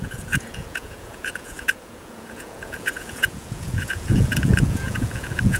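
Small, sharp metallic clicks at an uneven pace, several a second, as a needle is pushed into the jet holes of a brass Trangia spirit burner to clear blockages. A low rumble comes in near the end.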